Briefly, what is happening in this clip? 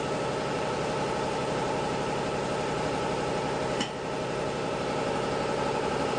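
Doosan DNM400 vertical machining center running, a steady hum with several steady tones.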